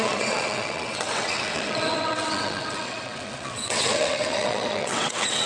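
Badminton doubles rally: several sharp racket hits on the shuttlecock, with players' footsteps on the court floor in between.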